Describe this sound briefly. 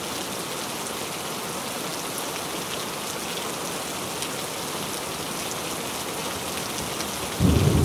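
Steady heavy rain.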